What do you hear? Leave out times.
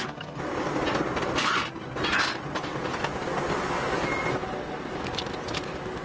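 Work noise from a truck being dismantled: machinery running steadily under metallic clanks and scrapes.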